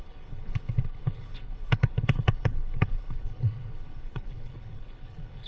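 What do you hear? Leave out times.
Sharp clicks and knocks of a climber's carabiners and hands on steel ladder rungs.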